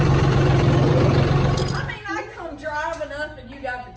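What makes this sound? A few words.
tractor engine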